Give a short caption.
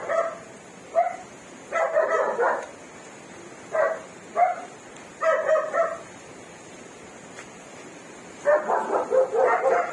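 A dog barking and yipping in short, irregular bursts.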